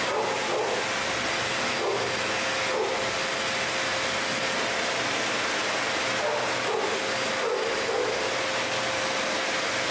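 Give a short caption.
Hose-fed pet blow dryer blasting air onto a wet dog's coat: a loud, steady rushing hiss.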